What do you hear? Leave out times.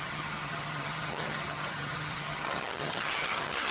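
Backhoe loader's diesel engine running steadily.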